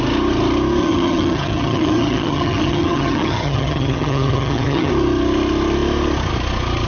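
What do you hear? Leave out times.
2017 KTM 250 EXC-F dirt bike's single-cylinder four-stroke engine under way on a trail, its note rising and falling with the throttle over and over.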